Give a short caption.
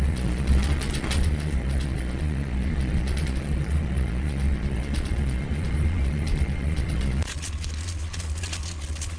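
Steady low rumble of a high-speed train running at speed, heard from inside the passenger carriage.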